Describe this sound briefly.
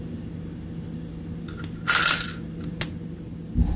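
A few light clicks and taps of small metal lock parts and tweezers being handled on a plastic pin tray.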